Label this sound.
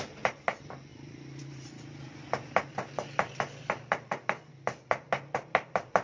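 hammer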